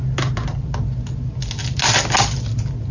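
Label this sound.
plastic wrap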